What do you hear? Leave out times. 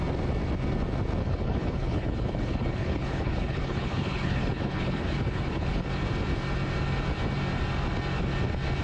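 Yamaha F225 V6 four-stroke outboard running steadily at high speed, around 5500 rpm, pushing the boat at about 48 mph.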